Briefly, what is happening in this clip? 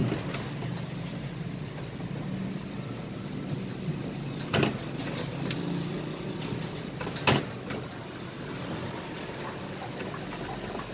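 Articulated city bus (Scania K320 IA) heard from the driver's cab while under way: a steady engine hum with road noise.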